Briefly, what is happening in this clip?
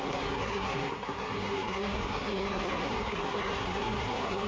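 Seibu 2000 series field-chopper electric train running, its traction motors giving a steady whine that rises slowly in pitch as the train gathers speed, over continuous rail and running noise.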